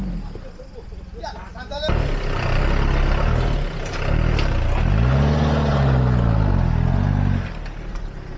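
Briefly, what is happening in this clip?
Off-road 4x4 engines revving in repeated rising and falling surges under load as they climb a muddy, rutted track.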